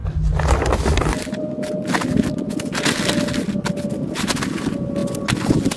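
Sand being shovelled with a plastic scoop into a fabric parasol-base sandbag, the bag's fabric rustling as it is handled: irregular gritty crackles and scrapes.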